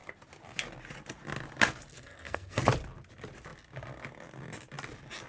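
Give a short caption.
Doll box packaging being torn open by hand.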